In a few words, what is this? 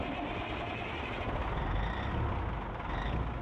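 truck engine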